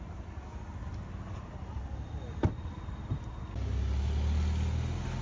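A car door shutting with one sharp slam about two and a half seconds in, over steady street traffic rumble that gets louder and deeper shortly after.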